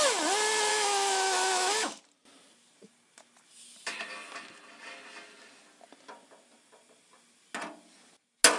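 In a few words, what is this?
air drill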